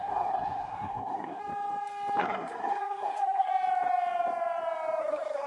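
Air raid siren sounding a steady wailing tone, then starting to wind down, falling slowly in pitch from about two and a half seconds in. Short gusts of noise run over it, the strongest about two seconds in.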